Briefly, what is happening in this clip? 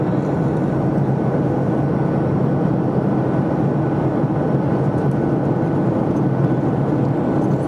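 Steady cabin noise inside a Boeing 737-500 descending on approach: its CFM56-3 turbofan engines and the airflow past the fuselage make an even, unbroken hum, with a faint steady whine above it.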